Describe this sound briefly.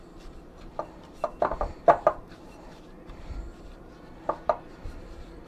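Cinnamon-roll filling of softened butter, brown sugar and ground cinnamon being mashed together by hand in a glass mixing bowl, with irregular sharp clicks and knocks against the glass.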